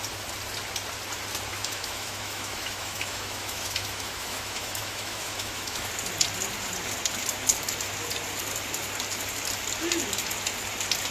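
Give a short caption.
Steady rain falling on wet paving and garden foliage, with many sharp drops striking close by.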